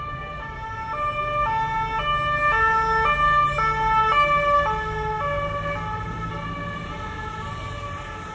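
Emergency vehicle's two-tone siren, switching between a high and a low note about every half second. It grows louder, is loudest near the middle, then fades as the vehicle passes. A low traffic rumble runs underneath.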